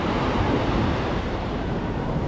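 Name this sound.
ocean waves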